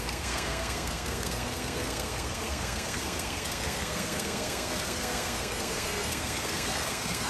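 A steady rush of water.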